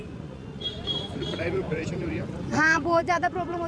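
Road traffic: a motor vehicle going past with engine and tyre noise, then people's voices near the end.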